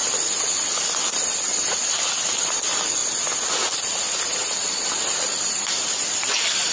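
Steady high-pitched drone of insects, with faint footsteps through grass and two sharp clicks a little over halfway through.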